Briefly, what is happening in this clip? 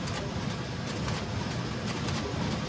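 High-speed production printer running at its full rated speed, feeding printed sheets out onto the output tray in a steady, even mechanical run with a fine rapid patter.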